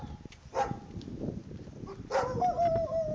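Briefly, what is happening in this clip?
Dog barking in short repeated bursts.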